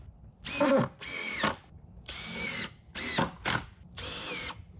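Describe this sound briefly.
Power tools at work on wood.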